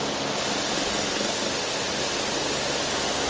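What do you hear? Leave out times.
Steady, even hiss with a low electrical hum beneath it, unchanging throughout.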